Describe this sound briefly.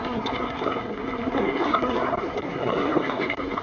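Water rushing along a moving boat's hull, heard underwater through a camera housing as a steady churning noise.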